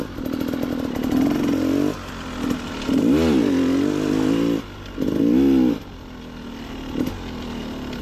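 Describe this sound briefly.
Dirt bike engine revving up and down again and again as it is ridden along a trail, the pitch climbing and falling with throttle and gear changes.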